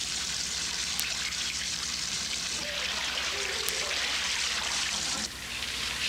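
Water running into a bathtub, a steady hiss that drops away abruptly about five and a half seconds in.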